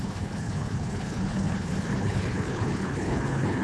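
Steady outdoor background noise of road traffic, with a faint low hum underneath.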